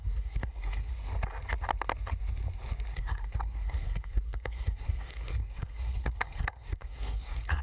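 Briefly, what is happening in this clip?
Windsurf board planing fast over choppy sea, with frequent sharp slaps and splashes of the hull on the chop. Heavy steady wind rumble on the microphone underlies it.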